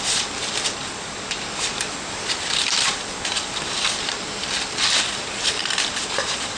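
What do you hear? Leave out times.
Interlocking card pieces of a paper sliceform model being slid out of their slots and pulled apart: irregular light scrapes, rustles and small clicks of card rubbing on card.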